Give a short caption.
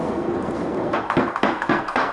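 Red-hot iron being forged on an anvil.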